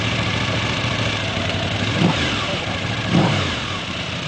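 Sidecar outfit's Suzuki TL1000 V-twin engine idling, with two short throttle blips about two and three seconds in, the pitch rising and falling each time.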